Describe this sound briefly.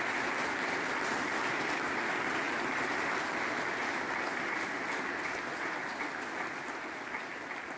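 Congregation applauding; the clapping holds steady.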